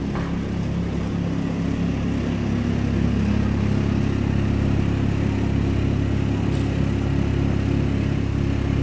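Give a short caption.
Steady low hum of supermarket refrigeration and ventilation machinery.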